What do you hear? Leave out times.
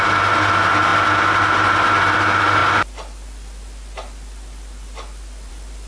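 Metal lathe running steadily while turning a cast leaded gunmetal workpiece, its motor and gearing giving a constant hum with a high whine.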